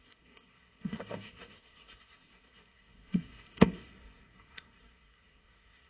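Small handling noises of nail-stamping tools on a tabletop: a short scratchy rub about half a second in, then two knocks half a second apart, the second the loudest, and a light click a second later.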